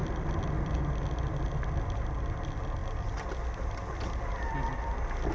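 Car driving along a road, heard from inside its cabin through a dashcam microphone: a steady low rumble of engine and tyre noise.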